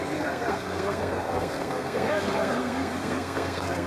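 A steady low machine hum, mixed with wind noise on the microphone and distant, indistinct voices.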